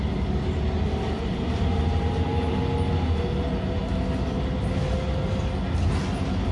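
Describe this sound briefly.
Inside an Irisbus Cityclass CNG city bus under way: steady low engine and road rumble with a whine that rises and falls in pitch, and scattered rattles from the body and fittings.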